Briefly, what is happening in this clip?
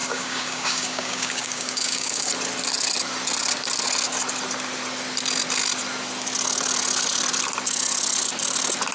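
80-grit sandpaper rubbed by hand over a metal wheel rim: dry, scratchy strokes of uneven length and pace, sanding out deep scratches so that filler will grip. A faint steady hum lies underneath.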